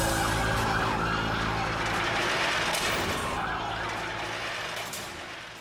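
Heavy rock soundtrack ending on a held final chord, with high tones sliding in pitch over it, slowly fading and dying away near the end.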